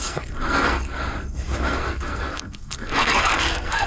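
Irregular scraping and rustling from a baitcasting reel being worked and clothing rubbing, while a hooked musky is fought on a bent rod.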